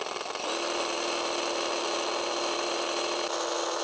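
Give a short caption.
Cordless reciprocating saw running steadily as its blade cuts through a thick, old climbing-rose cane at the base of the bush.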